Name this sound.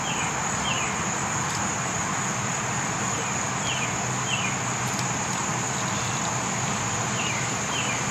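insect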